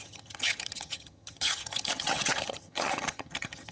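Baseball card pack's crimped wrapper being torn open and crinkled by hand: a run of crackling, rustling bursts, loudest about three seconds in.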